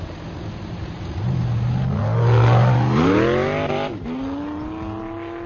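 A vehicle engine accelerating: its note holds steady, then climbs for about a second, drops suddenly at a gear change about four seconds in, and climbs again more slowly.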